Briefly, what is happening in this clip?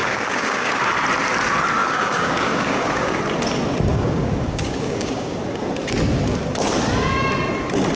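Female kendo fencers' kiai: long, high-pitched yells repeated through the bout, with the sharp cracks of bamboo shinai and stamping on the wooden floor in between.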